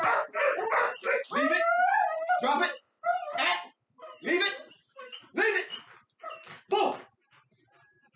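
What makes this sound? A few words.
dog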